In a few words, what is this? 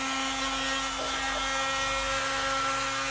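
electric motor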